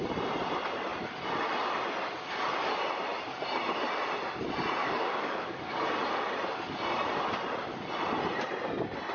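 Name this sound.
freight train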